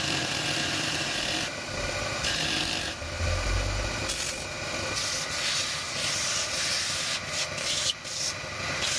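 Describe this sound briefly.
Hand-held turning chisel cutting a small piece of spinning wood on a lathe: a scraping cut that goes on in strokes broken by many brief pauses as the tool lifts off.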